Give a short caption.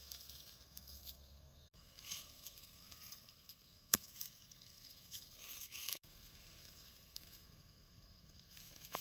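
Plant stems and leaves snapped and torn by hand.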